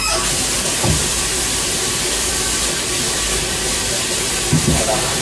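Kitchen tap turned on and running steadily, with two soft thuds, one about a second in and one near the end.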